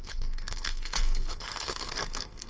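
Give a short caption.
Foil wrapper of a Panini Prizm Draft Picks basketball card pack being torn open and crinkled in the hands.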